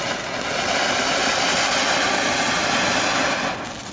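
A flower pot (ground spark fountain firework) burning with a steady rushing hiss, which builds over the first second and dies away near the end.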